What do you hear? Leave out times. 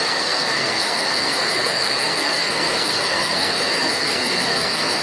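Steady high-pitched insect chirping.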